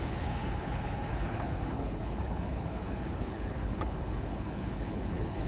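Royal Enfield Guerrilla 450's single-cylinder engine idling steadily.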